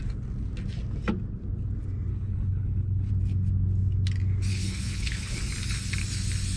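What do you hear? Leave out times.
Aerosol spray paint can hissing as paint is sprayed through a plastic stencil.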